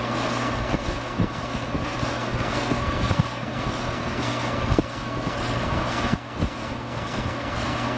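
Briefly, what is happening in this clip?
2019 Rheem central air-conditioner condenser running.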